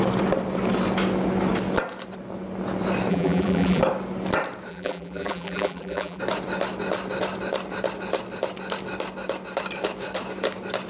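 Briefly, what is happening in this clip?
Chef's knife chopping green onions on a wooden cutting board. A few separate knocks come first.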